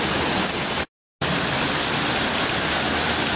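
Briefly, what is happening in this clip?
Steady rush of water running over a river weir and through its fish ladder.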